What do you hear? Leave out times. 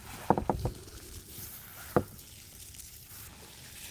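Gloved hands mixing marinated fish pieces into a thick flour-and-egg batter in a large steel tray: wet squishing and crackly rustling.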